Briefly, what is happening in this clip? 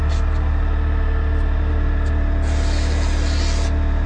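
Septic pumping truck's engine and vacuum pump running steadily, pumping grease out of a sewer pit.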